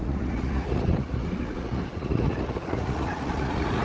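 Vehicle driving along a road, heard from inside it: a steady low rumble of engine and tyre noise.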